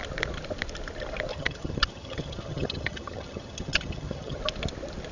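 Underwater ambience picked up by a submerged camera: irregular faint clicks and crackles scattered throughout, over a steady low rumble of water.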